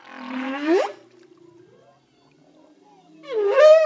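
Whale calls: a low call sweeping upward in pitch, then after a pause a second, wavering call near the end.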